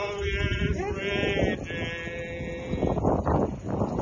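Small group of voices singing a hymn unaccompanied, with long wavering held notes. Wind gusts rumble on the phone's microphone, loudest about halfway in and again near the end.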